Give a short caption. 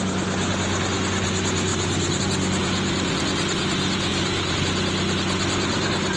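A helicopter running steadily nearby: engine and rotors keep up a constant, even hum with a fast rotor beat.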